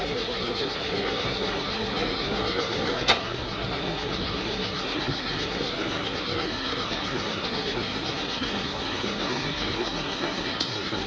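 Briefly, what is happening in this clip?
Steady hum of plastic-moulding machinery running.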